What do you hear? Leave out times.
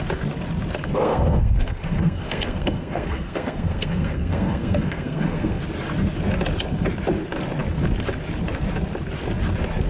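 Mountain bike ridden over a rough trail: steady tyre noise on dirt with frequent rattles and clicks.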